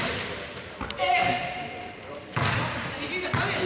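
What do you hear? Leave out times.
Players shouting and calling out vowels as they strike a ball back and forth, with repeated sharp ball hits and bounces on the gym floor and running footsteps, echoing in a large sports hall.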